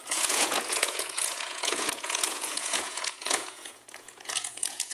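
Large plastic poly mailer bag crinkling and rustling as it is handled and cut open with scissors, loudest through the first three seconds or so and lighter crackles after.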